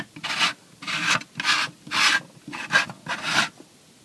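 Handling noise: fingers rubbing against hard plastic in a series of short, hissy strokes, about two a second and unevenly spaced.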